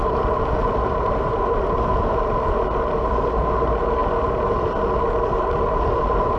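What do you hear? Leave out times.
Road bike riding on an asphalt path, heard from a handlebar-mounted camera: a low wind rumble under a steady hum, with a few sharp clicks and knocks.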